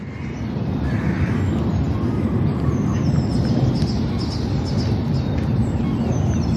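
Woodland ambience: a steady low rumble of wind on the microphone, with birds calling faintly above it.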